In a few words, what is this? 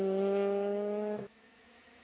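rally car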